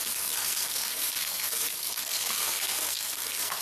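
Steady rush of running water at a catfish pond, with a low steady hum underneath.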